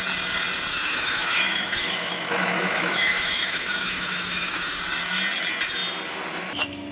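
Table saw cutting a strip of wood into short pieces: a steady noisy run that dips briefly about one and a half seconds in and stops shortly before the end.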